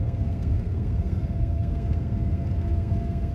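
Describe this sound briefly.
Boeing 787-9's turbofan engines spooling up to takeoff thrust, heard from inside the cabin.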